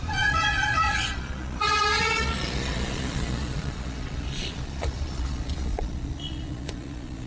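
Vehicle horns honking twice, each blast about a second long, the second at a lower pitch, over the low rumble of cars on the road.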